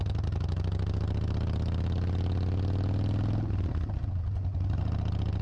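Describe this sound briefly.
Vehicle engine running at a steady speed.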